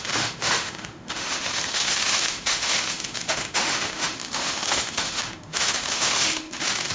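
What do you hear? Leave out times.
Clear plastic Lego parts bags crinkling and rustling in irregular bursts as they are handled, picked up and set down on a table.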